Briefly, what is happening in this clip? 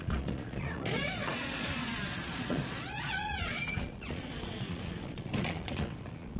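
A house door being handled and opened, with knocks, thumps and rustling.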